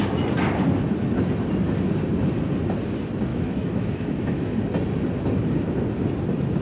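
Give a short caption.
Covered hopper cars of a Union Pacific freight train rolling past.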